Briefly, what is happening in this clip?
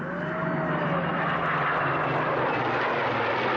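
A formation of three P-51 Mustangs and an F-22 Raptor flying past.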